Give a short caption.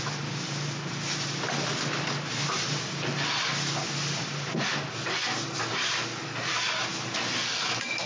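Food-stall work sounds: irregular tapping, rustling and clattering over a steady hiss and a faint steady hum.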